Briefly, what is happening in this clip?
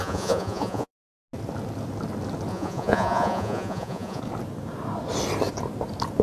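Close-miked chewing of a spicy seafood dish with octopus: wet mouth clicks and smacks.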